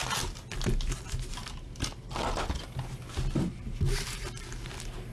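Foil trading-card packs rustling and crinkling as they are handled, pulled from their box and set down in a stack, in a handful of short irregular rustles with a few light taps.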